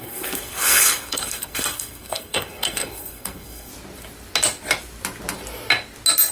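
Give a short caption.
Metal lathe tooling being handled with the machine stopped.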